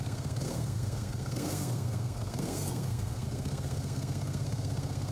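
Suzuki RM-Z motocross bike's single-cylinder four-stroke engine idling steadily at about 1,850 rpm in neutral, with an even pulsing beat.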